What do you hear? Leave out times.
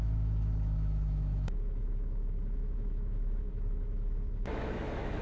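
2007 Kenworth dump truck's diesel engine running as the truck drives.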